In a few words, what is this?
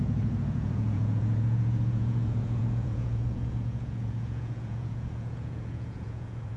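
vehicle engine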